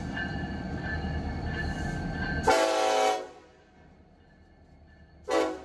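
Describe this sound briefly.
Norfolk Southern SD70ACe diesel locomotive's air horn blowing four blasts.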